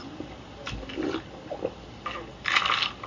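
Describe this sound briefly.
Close-up eating sounds: chewing a mouthful of goulash (macaroni in beef sauce).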